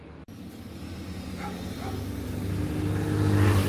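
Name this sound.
motor scooter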